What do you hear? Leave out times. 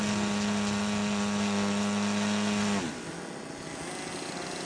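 Engine of a large-scale radio-controlled Douglas SBD Dauntless model running on the ground.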